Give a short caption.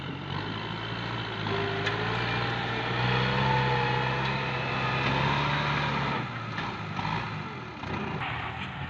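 Kubota farm tractor's diesel engine running steadily under load as its front blade pushes brush.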